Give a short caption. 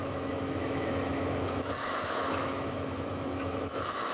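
Short welding-arc tacks on thin sheet metal.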